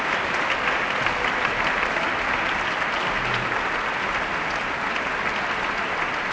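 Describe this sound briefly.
Concert audience applauding.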